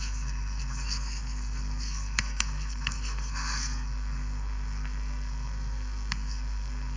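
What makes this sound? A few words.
writing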